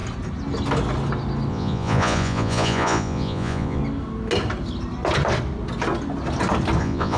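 Scattered knocks and clunks of metal and plastic as a pickup truck's chrome front bumper is handled and worked loose from its mounts, several in quick clusters.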